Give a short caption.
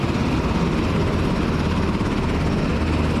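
Aircraft turbine engines running on deck: a loud, constant noise with a steady low hum that does not rise or fall.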